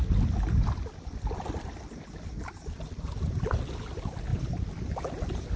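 Wind rumbling on the phone's microphone, strongest in about the first second, then easing to a softer steady rush.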